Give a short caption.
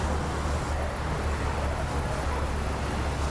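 Road traffic with a heavy vehicle's engine rumbling steadily close by, loud and low.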